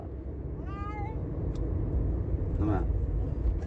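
Steady low road-and-engine rumble inside a moving car's cabin. About a second in comes a short pitched vocal sound that rises and falls, and a brief spoken word follows near three seconds in.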